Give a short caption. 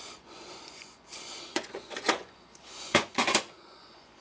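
Heavy breathing of a man straining at work.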